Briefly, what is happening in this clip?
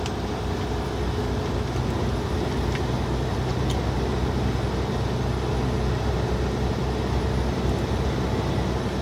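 Steady engine and road noise of a truck cruising at highway speed, a continuous low rumble with tyre hiss, heard from the cab.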